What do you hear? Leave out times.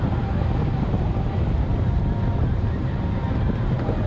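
Wind buffeting the microphone of a camera on a moving bicycle, a steady low rumble.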